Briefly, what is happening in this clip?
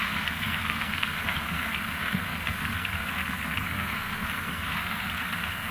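ROPA Maus 5 sugar-beet cleaner-loader running steadily while loading, its diesel engine under a dense, continuous clatter of beets passing over the cleaning rollers and up the loading conveyor.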